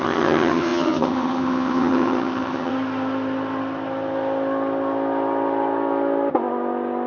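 Audi R8 LMS GT3 Evo II's 5.2-litre V10 racing engine passing by at speed, its note dropping in pitch as it goes past about half a second in, then pulling away with a steady, many-toned note. Near the end a sharp crack and a small step in pitch mark a gear change.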